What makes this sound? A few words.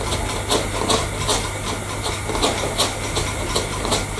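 grass applicator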